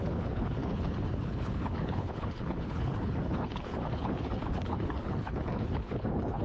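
Wind buffeting the microphone and tyre rumble from a mountain bike descending a rocky trail, with a steady run of small clicks and knocks as it rattles over loose stones.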